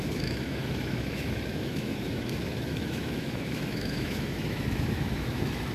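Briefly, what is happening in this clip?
Steady low rumble of ocean surf breaking on the beach.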